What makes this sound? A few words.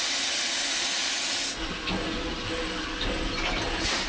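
steam locomotive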